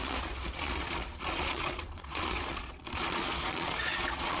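Clear plastic bag crinkling and rustling as it is handled and pulled off a ceramic wax warmer.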